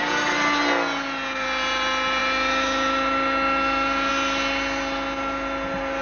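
Engine of a radio-controlled Robbe Écureuil model helicopter whining steadily in flight. Its pitch dips slightly about half a second in, then holds.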